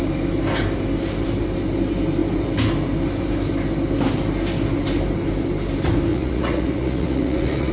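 A handful of light, sharp knocks and clicks, the loudest about two and a half seconds in, over a steady low rumble.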